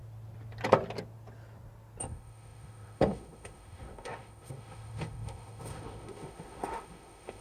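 Van's driver door latch clicking open about half a second in, then a thump and scattered light clicks and rustles as someone climbs into the driver's seat.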